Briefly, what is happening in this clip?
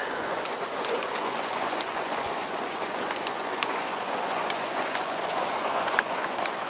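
Hail falling steadily: a dense, even hiss of hailstones landing on the ground and nearby surfaces, with scattered sharp ticks.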